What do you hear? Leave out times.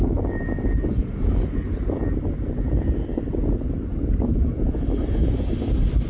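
Wind blowing across the microphone outdoors.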